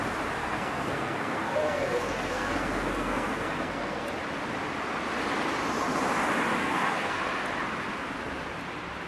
Fullmoon Nachtspaziergang Part X
Fullmoon on Istanbul, descending towards Osmanbey